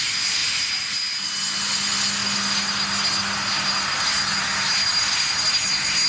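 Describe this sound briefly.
Dassault/Dornier Alpha Jet's twin turbofan engines running as it taxis past.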